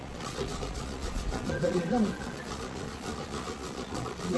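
Peeled cassava root being grated on a stainless steel box grater: a rapid run of rasping strokes.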